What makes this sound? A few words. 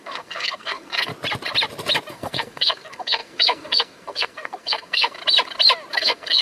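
partridge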